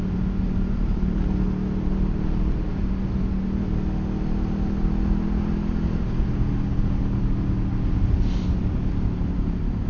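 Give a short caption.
Motorcycle engine running under way, its note rising and falling with throttle and gear changes, over a steady low rumble of wind noise.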